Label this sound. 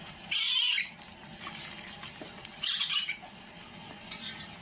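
kitten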